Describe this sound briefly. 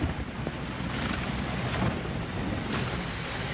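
Loud rushing and splashing as a SHERP amphibious ATV's giant tyres churn through slushy water and snow, with a low vehicle drone underneath.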